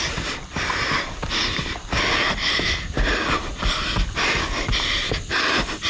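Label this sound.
breathing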